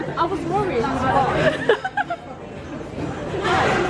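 Voices chatting at a restaurant table over the background murmur of a busy dining room, with a louder voice near the end.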